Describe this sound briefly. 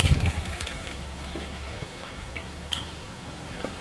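Biting and chewing a sandwich of toasted, crusty French bread with crisp lettuce and vegetables.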